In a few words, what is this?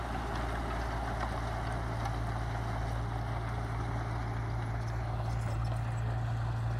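diesel engine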